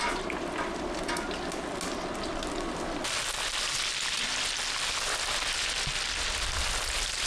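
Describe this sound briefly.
Breaded chicken nuggets deep-frying in hot sunflower oil in a cast-iron cauldron: a steady, loud sizzle.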